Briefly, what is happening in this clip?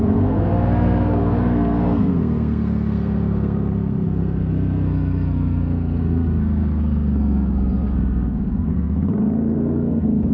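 Can-Am Renegade ATV's V-twin engine under way, revved up and eased off in several bursts of throttle, its pitch climbing and falling back each time.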